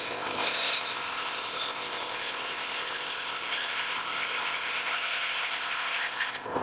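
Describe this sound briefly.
Homemade circular sawmill running with its blade cutting teak, a continuous loud rasping saw noise.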